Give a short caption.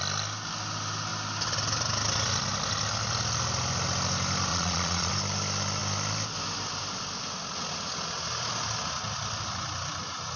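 Swaraj 744 tractors' three-cylinder diesel engines working hard under heavy load, hauling a tractor and loaded trolley through deep mud.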